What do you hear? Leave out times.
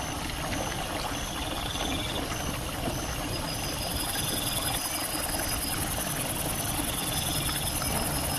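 Night forest ambience beside a small stream: a steady faint trickle of water.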